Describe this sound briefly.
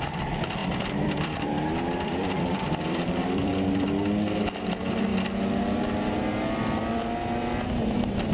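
In-car sound of a Euro Rod race car's engine at racing speed, with wind and road noise. The revs climb slowly along the straights and drop back into the bends, in long swells that repeat several times.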